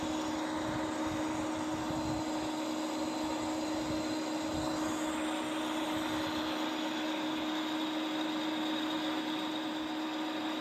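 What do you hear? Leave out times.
Centre lathe running at speed, its motor and headstock gearing giving a steady hum with several steady tones, while the tool is fed slowly by hand across the workpiece for a light finishing cut on a taper.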